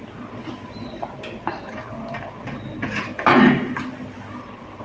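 Metal fork and spoon clicking and scraping against a plate of rice noodles in curry as they are stirred. About three and a half seconds in there is a louder wet swish as a forkful of noodles is lifted out of the sauce.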